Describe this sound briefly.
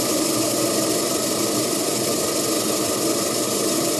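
Stuart Turner twin launch model steam engine running steadily on live steam, a continuous hiss of steam along with the engine's running noise.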